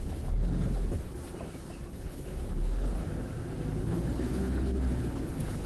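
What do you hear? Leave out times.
Low, gusting rumble of wind buffeting a handheld camcorder's microphone, rising and falling unevenly.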